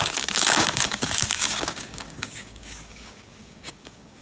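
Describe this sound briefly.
Foil wrapper of a Panini Contenders football card pack being crinkled and torn open.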